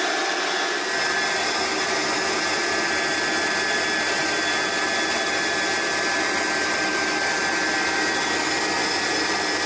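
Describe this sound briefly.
Smaco portable oilless high-pressure air compressor running while filling a PCP airgun: a steady motor and cooling-fan hum with thin whine tones.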